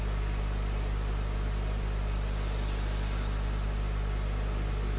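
Steady low electrical hum with an even hiss from the microphone and sound system, unchanging throughout.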